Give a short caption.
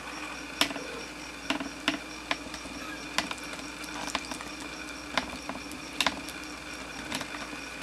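Kittens about three weeks old crawling over a fabric blanket.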